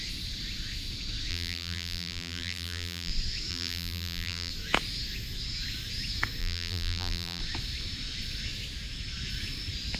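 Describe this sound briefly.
Outdoor summer ambience: a steady, high, pulsing insect buzz.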